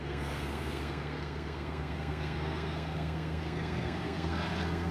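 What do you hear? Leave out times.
Airbus A320 airliner on final approach: a steady jet rumble with a thin whine that slowly falls in pitch as it passes, over road traffic noise.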